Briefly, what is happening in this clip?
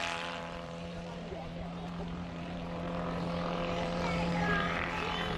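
Propeller aircraft engine droning as planes fly past.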